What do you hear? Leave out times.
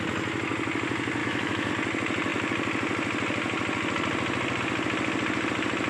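A hand tractor's single-cylinder diesel engine running steadily, powering a home-built rice harvester.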